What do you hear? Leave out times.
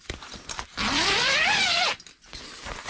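Tent door zipper being pulled open in three strokes.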